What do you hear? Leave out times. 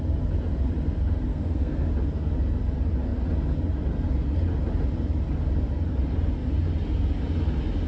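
Steady low rumble of diesel locomotive engines and a train running past on the adjacent track, heard from inside a heritage railway coach.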